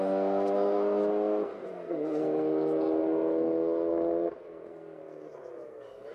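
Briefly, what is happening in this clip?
Mitsubishi Lancer Evo 8's turbocharged four-cylinder engine under hard acceleration, revs climbing and dropping sharply at each gear change, several times over.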